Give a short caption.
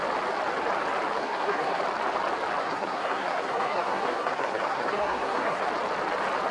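Steady rushing noise of a motorcycle cruising at highway speed: wind and road noise with no distinct engine note.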